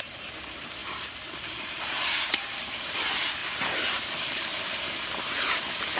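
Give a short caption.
A metal ladle scraping and stirring onion-tomato masala in a large iron kadai over a wood fire, with the masala sizzling in the oil.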